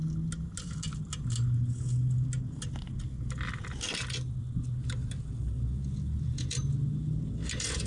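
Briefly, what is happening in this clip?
Radio-controlled rock crawler's electric motor and VFD Twin transmission whining at crawling speed, the pitch stepping up and down as the throttle changes. Clicks and rattles of the metal chassis and tyres on rock.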